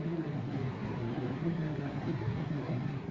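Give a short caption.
Steady, low rushing noise of an airliner cabin in flight, the even drone of air and engines heard from inside.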